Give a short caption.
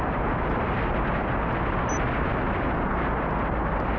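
Wind buffeting the microphone while cycling: a loud, steady rushing with a deep rumble underneath.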